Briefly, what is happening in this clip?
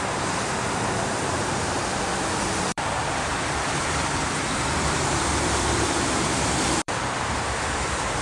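Steady freeway traffic: tyres hissing on wet pavement as trucks and cars pass, with low engine hums rising and fading. Several brief dropouts break the sound.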